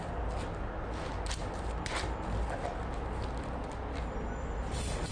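Clear plastic bag crinkling and rustling as a raccoon dog noses through it. Sharp crackles come about one and one and a half seconds in, and thicker rustling in the last second or so.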